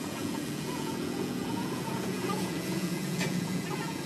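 Oxy-fuel cutting torch hissing steadily as its flame cuts around the steel centre plate of a wheel rim, with one sharp click about three and a half seconds in.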